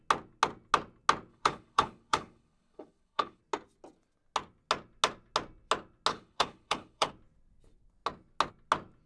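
Hammer striking a wooden block held against a plastic sway-bar frame bushing, driving the bushing into its hole in the frame. The blows come at a steady beat of about three a second, with pauses of about a second around three and a half and seven and a half seconds in.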